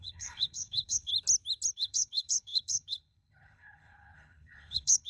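Cinereous tit (gelatik batu) singing: a fast run of repeated, high two-note phrases, about four a second, for nearly three seconds, then a pause and a second run starting near the end.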